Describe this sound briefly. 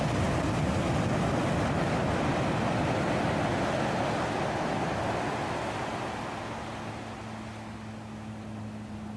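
Pacific Ocean surf breaking on the shore: a wave crashes just as the sound begins, and its foam rushes up the beach.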